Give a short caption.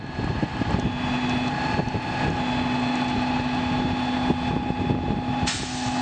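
Diesel engine of a heavy rotator tow truck running steadily during a recovery, with a steady whine over it; the lower hum drops out and comes back several times.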